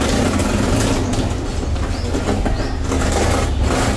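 Cardboard shipping box and its paper packing rustling and crackling as it is pulled open by hand, irregular and in short bursts, over a low steady rumble.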